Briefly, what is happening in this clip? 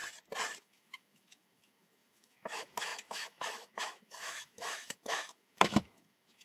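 Scissors snipping.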